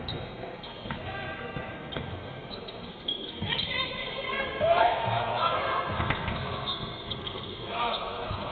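A basketball bouncing on the court while sneakers squeak in short, high chirps as players cut and stop. The squeaks get louder and more frequent from about three and a half seconds in.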